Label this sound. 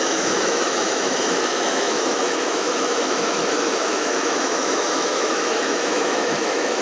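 hair dryer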